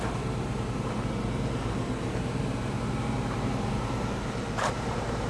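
An engine running steadily at idle: a low, even hum. A single short click comes about five seconds in.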